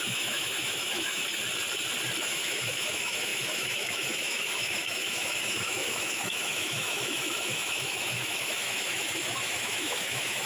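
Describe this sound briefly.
Small waterfall and stream running over rocks into a pool: a steady rush of water.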